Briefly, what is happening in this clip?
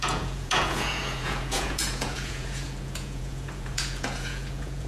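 A utensil clinking and knocking against a stainless steel saucepan as fresh pasta is stirred in boiling water.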